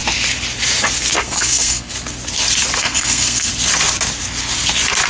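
Paper pages of a handmade journal being turned and smoothed by hand: soft, scattered rustles and light taps, with a slightly louder rustle about five seconds in.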